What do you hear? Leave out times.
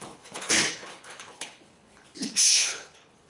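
A man's forceful breaths and a short strained grunt as he presses heavy 30 kg dumbbells overhead.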